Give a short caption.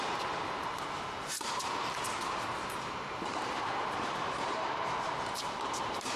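Tennis ball struck by rackets and bouncing on a hard court during a rally.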